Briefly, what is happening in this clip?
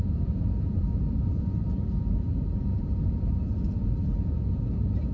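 Airbus A320 cabin noise on approach, heard from a window seat: a steady low rumble of engines and airflow, with a faint steady tone above it.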